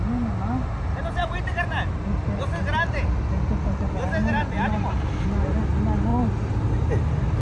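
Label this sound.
vehicle engine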